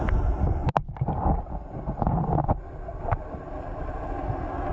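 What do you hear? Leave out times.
Low rumble of nearby boat engines heard underwater, carried through the river water, with scattered clicks and crackles over it.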